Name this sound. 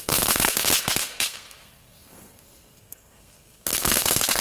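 firework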